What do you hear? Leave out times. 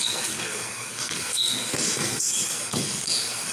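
Athletic shoes squeaking in short chirps and feet thudding on a wooden floor as longsword fencers move, with scattered sharp knocks echoing in a large hall.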